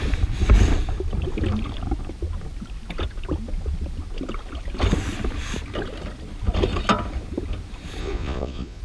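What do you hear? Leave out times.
Scattered clicks and knocks from gear being handled on a jet ski's rear fishing rack, over a low steady rumble.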